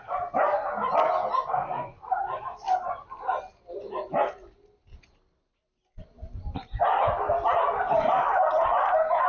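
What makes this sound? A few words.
dog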